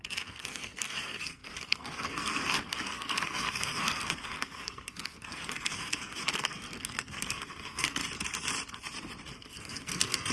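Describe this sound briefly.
Thin tissue paper crinkling and rustling as it is folded and smoothed down over the contents of a cardboard mailer box, uneven handling noise with a few short pauses.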